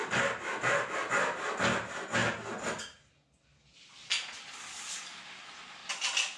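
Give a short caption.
Handsaw cutting through a wooden batten in quick back-and-forth strokes, in two runs.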